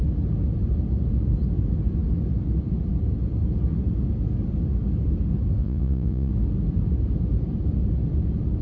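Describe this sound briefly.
Steady in-flight cabin noise of an Airbus A320neo (A320-271N) with Pratt & Whitney PW1100G geared turbofan engines: a constant low rumble of engines and airflow, heard from a window seat over the wing.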